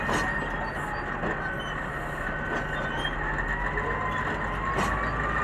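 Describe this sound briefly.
Caterpillar motor scraper's diesel engines running as it drives, a steady low drone with a high whine that wanders up and down in pitch.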